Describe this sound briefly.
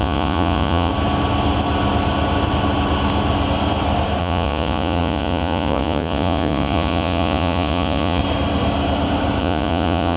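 Two front-loading washing machines, a Miele W5748 and a Whirlpool AWM 1400, both in their final spin at top speed (1600 rpm and 900 rpm): a loud, steady spin drone with a low hum and steady whining tones.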